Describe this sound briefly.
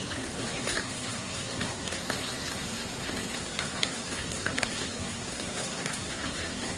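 Bubbler fountain in a ceramic birdbath splashing and trickling steadily, with a steady low hum underneath. A few short bird chirps come through now and then.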